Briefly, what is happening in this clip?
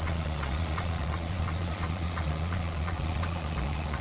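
Semi-truck diesel engine idling with a steady, ticking clatter.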